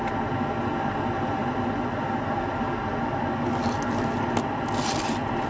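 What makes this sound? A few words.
machine hum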